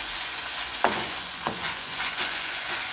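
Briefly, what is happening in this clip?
Ground beef with onion and garlic sizzling steadily in a frying pan while a wooden spoon stirs it, scraping and knocking against the pan.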